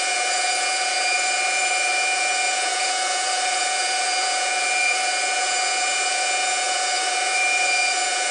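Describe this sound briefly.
CNC router's high-speed spindle running steadily as its bit carves a wood panel, a constant whine of several tones over a hiss of cutting.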